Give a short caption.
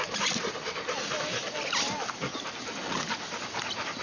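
Pig working its mouth on a whole pumpkin, biting and chewing at the hard rind with breathing at the snout.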